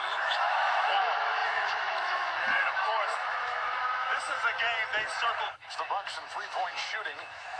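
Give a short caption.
Basketball TV broadcast audio: commentators talking over steady arena crowd noise.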